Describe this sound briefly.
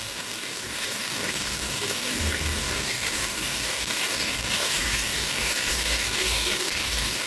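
Chicken thighs frying in hot oil in a pot: a steady sizzle that grows a little louder.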